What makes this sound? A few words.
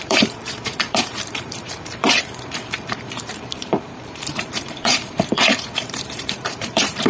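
spoon in bowl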